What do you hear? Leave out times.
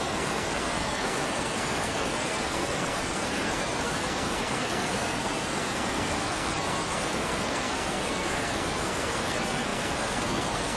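Steady rushing water, like a stream or waterfall, running at an even level without change. It is a continuous water-sound bed rather than the sound of the animals shown.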